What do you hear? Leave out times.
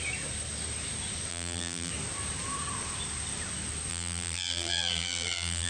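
Outdoor background hiss with small birds chirping faintly.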